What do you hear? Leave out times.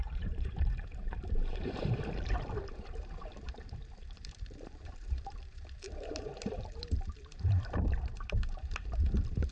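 Underwater sound picked up by a submerged camera: muffled gurgling water and bubbles, with low thumps and scattered sharp clicks.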